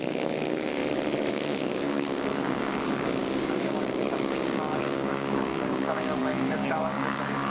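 Several solo grasstrack racing motorcycles with single-cylinder engines running hard at high revs as they race round the track, a loud, continuous engine drone.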